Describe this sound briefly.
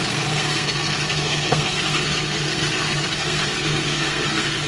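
Cuisinart 14-cup food processor running steadily, its blade spinning through pesto while olive oil is added.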